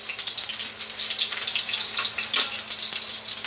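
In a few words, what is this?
frying onions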